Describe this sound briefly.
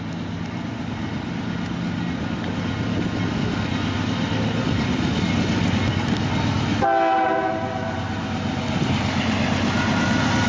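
Union Pacific diesel locomotives approach at the head of a coal train, their engines rumbling louder and louder.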